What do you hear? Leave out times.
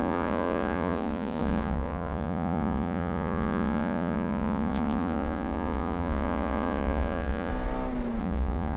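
Honda Civic EG's swapped-in GSR (B18C) 1.8-litre DOHC VTEC four-cylinder, heard from inside the cabin on a full-throttle pull.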